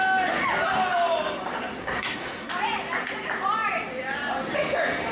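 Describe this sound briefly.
People's voices calling out and talking.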